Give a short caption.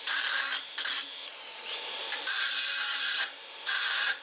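Belt grinder running with steel pressed against the belt.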